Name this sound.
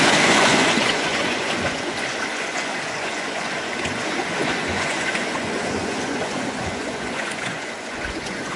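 sea waves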